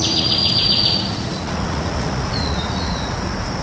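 Wild birds singing: a short high chirp, then a rapid buzzy trill lasting about a second, and two brief notes near the end, over a steady high insect drone.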